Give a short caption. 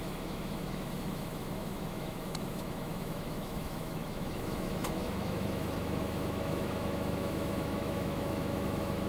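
Steady engine noise.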